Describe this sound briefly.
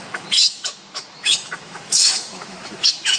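A baby monkey squealing.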